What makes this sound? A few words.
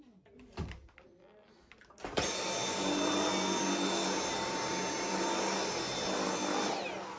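vacuum cleaner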